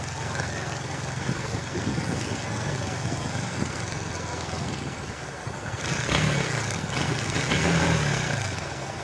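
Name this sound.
motorcycle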